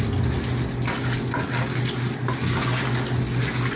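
Wooden spoon stirring thick macaroni and cheese in a cooking pot: soft, sticky scraping with a few light knocks of the spoon, over a steady low hum.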